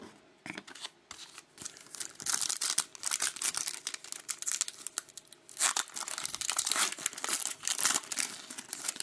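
Foil wrapper of a hockey card pack being crinkled and torn open by hand. There are two louder spells of crackling, about a quarter of the way in and again past the middle.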